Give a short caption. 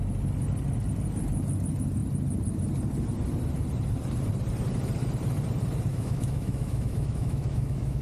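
Motor scooter engines running steadily while riding in a group, a constant low hum of engine and road noise.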